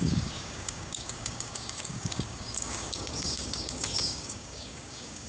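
Border Collie licking and smacking its lips: a run of small wet clicks, preceded by a brief muffled low noise right at the start.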